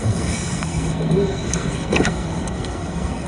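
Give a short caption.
A few light metallic clicks and knocks from hands and a tool working at the engine's exposed timing chain.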